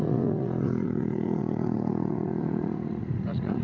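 Motorcycle and motor-scooter engines running along the road, a steady engine hum with one scooter coming close near the end.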